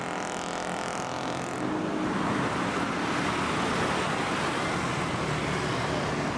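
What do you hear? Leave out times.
Beechcraft King Air 350i's twin Pratt & Whitney PT6A-60A turboprops running at taxi power: a steady propeller drone with engine whine.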